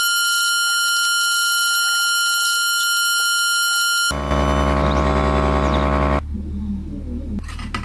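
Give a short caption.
Laser engraver running with a steady high-pitched whine and a few faint clicks.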